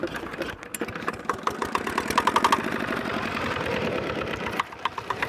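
Small fishing boat's engine running with a fast, even knocking beat, growing louder about one and a half seconds in.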